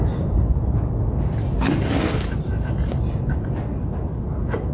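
Small knocks from hand-tool work on a wooden board: one sharp click about two seconds in and a fainter one near the end, over a low steady hum.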